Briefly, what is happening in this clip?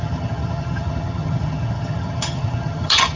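Close-miked eating sounds as seafood is bitten and chewed: scattered sharp smacks and clicks.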